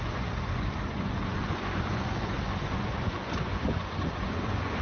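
Heavy diesel engines of excavators and a lorry running, a steady low hum with a short rising whine about four seconds in.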